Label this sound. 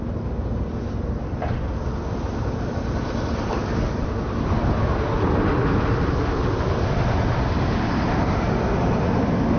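farm machinery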